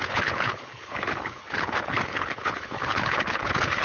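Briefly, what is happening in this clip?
Passenger train running at speed, heard from an open doorway of the coach.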